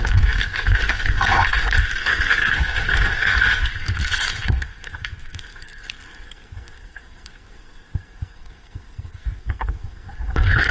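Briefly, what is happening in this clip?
Chainsaw running in a felling cut, revving up loud in three long stretches and easing back in between, with low rumble from wind on the microphone during the loud parts.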